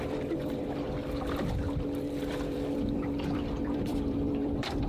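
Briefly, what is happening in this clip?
Steady motor hum on the water, with low wind and water noise.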